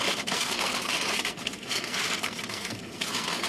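Brown paper sandwich bag crinkling and rustling as it is handled close up, a steady crackle of many small irregular crackles.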